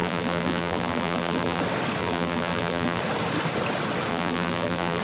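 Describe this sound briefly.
Small rocky stream splashing down a little cascade into a pool: a steady rush of running water.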